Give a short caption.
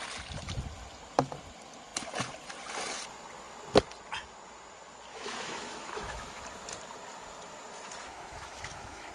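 River water splashing and sloshing as a person wades through it, broken by a few sharp knocks.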